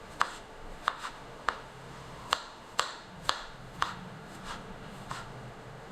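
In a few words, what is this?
tapping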